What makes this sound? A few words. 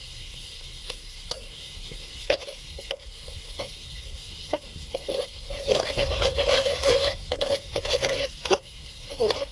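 frying food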